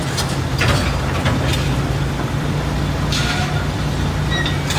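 Heavy diesel machinery engine running at a steady low drone, with a couple of short bursts of hiss.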